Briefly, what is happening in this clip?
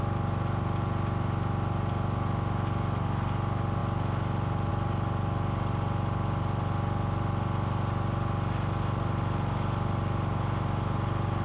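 Kohler engine of a Toro LX460 lawn tractor running steadily at one constant speed.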